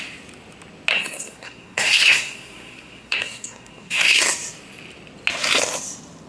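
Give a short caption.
Arugula seed being scooped from a stainless-steel bowl and poured into a small glass jar.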